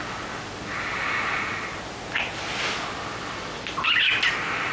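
Kissing: a short lip smack about two and a half seconds in, then a louder, longer squeaky kiss about four seconds in.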